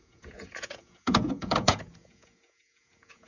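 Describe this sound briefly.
Cassette deck being unloaded.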